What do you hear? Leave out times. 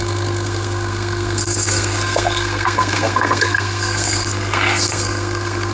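Steady electrical hum of microsoldering bench equipment.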